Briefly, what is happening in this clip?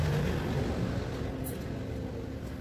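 Bench drill press motor running steadily while its bit drills into a piece of white plastic.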